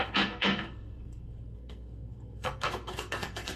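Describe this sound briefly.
Deck of tarot cards being shuffled by hand.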